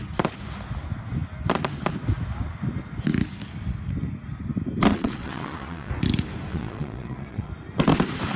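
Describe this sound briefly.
Fireworks display.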